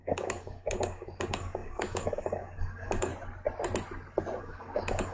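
Irregular clicking and tapping of a computer mouse and keyboard, about two sharp clicks a second, over a low steady hum.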